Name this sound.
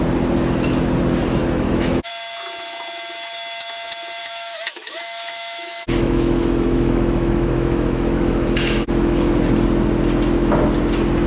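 hum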